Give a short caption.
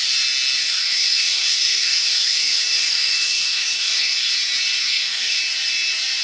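Handheld hair dryer running steadily on a small dog's wet coat: a continuous rush of air with a faint motor whine.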